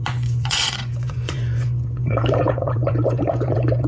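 A metal spoon clinking against a cup of soapy water a few times, then a straw blowing bubbles into the dish-soap water: a rapid, dense burbling from about two seconds in.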